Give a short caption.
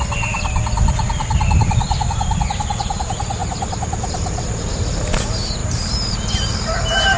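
Small songbirds calling at a nest.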